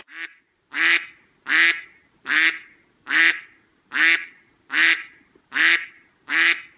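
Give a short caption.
An animal calling over and over.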